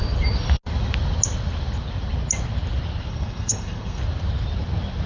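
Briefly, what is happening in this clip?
Small songbirds calling at a seed pile.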